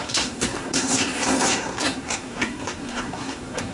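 Close-miked chewing: a quick run of wet clicking mouth sounds, densest and loudest in the first two seconds and then fainter, over a faint steady hum.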